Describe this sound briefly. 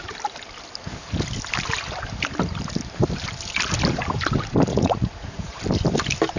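Canoe paddle strokes: the blade swishing and splashing through calm water.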